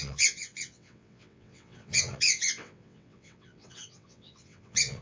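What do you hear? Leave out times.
Aviary birds calling.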